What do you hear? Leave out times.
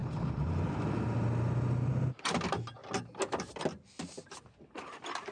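1996 Ford F-350's 7.3 L Power Stroke diesel running while the truck drives, heard from inside the cab.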